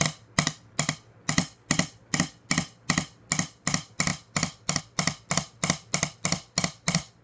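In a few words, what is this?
drumstick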